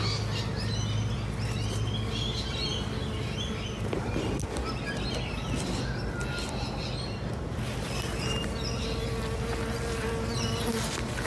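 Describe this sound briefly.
Honeybees buzzing around the hive, a faint steady hum with a few scattered clicks.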